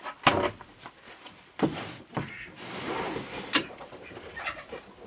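Small wooden pop-hole door of a chicken coop being worked open by hand: a few sharp wooden knocks with a scrape between them.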